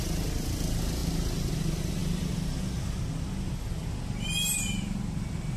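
Steady low rumble of slow, congested street traffic, with motorcycles and cars creeping past close by. About four seconds in, a brief high-pitched squeal cuts through.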